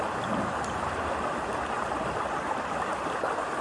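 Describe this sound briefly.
Small forest creek running and splashing over stones, a steady rushing of water.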